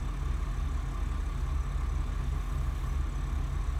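Motor yacht's twin diesel engines idling steadily, a low rumble.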